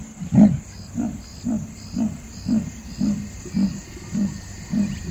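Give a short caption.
Leopard's sawing call.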